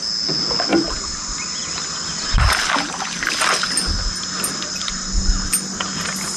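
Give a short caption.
Steady high-pitched chorus of evening insects, crickets or similar, shrilling without a break. Several sharp knocks and clicks cut through it.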